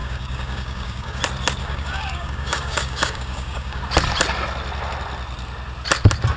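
Scattered airsoft gunfire: about a dozen single sharp shots, some in quick pairs, with the loudest cluster and a heavier bang about five and a half seconds in, over a steady low rumble.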